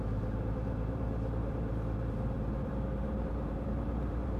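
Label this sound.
truck engine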